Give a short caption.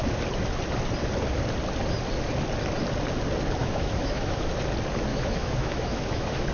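A steady rushing noise, like running water, that goes on without a break.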